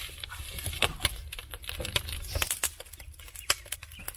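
Wood fire crackling inside a clay cob oven, with irregular sharp pops and snaps.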